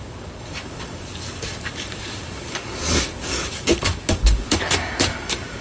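Plastic tray on a paint spinner clicking and knocking as it slows and comes to a stop, a quick run of sharp clicks starting about two and a half seconds in after a faint, quiet spin.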